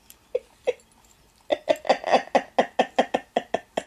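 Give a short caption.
A woman laughing in about five fits of quick, pulsed laughter with short pauses between them.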